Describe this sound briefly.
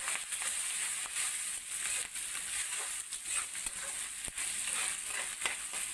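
Oil sizzling in a metal kadai as a tempering of peanuts, dals, dried red chillies, green chillies and curry leaves fries, with a spatula scraping and clicking against the pan as it is stirred.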